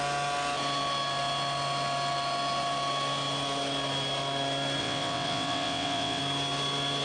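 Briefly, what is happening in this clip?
Motorised disinfectant sprayer running steadily at a loud, even level.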